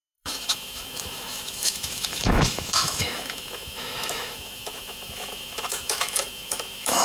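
Small clicks and taps of hands fitting a cable lead onto a motorcycle battery terminal, with a louder knock about two and a half seconds in and a few more clicks near the end.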